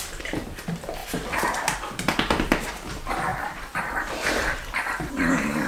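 A dog playing roughly and jumping up on a person, making excited vocal noises, with claws clicking and scrabbling on a hardwood floor.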